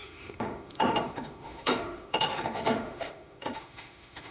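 Irregular metallic clinks and knocks, about seven over four seconds, some ringing briefly, as a tie rod end removal tool and box wrench are worked loose on a Jeep's steering linkage after the rod-end stud has popped free of the pitman arm.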